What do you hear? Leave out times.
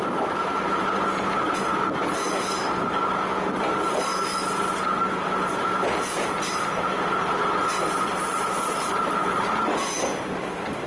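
KiHa 52 diesel railcar running along the line, heard from inside the car through an open window: engine and wheel noise with light rattling.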